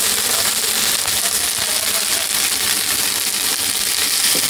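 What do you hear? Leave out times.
Chopped okra, partly fried and just salted, sizzling in hot oil in an iron kadai.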